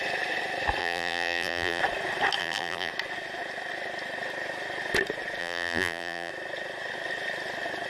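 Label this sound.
river rapids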